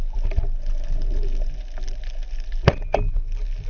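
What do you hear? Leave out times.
Muffled water rushing over an underwater camera, heavy and low, with a few sharp knocks.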